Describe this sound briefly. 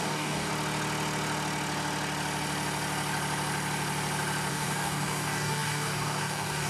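Boxer mini skid steer's engine running steadily at constant speed while its hydraulics work a Bradco 3265 backhoe attachment, the boom and bucket moving.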